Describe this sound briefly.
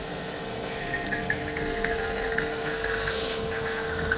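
Capsule espresso machine brewing: its pump runs with a steady hum as espresso is pushed through the capsule into the cup.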